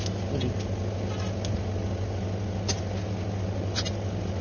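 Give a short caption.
A steady low machine hum, with a few faint clicks and taps from handling.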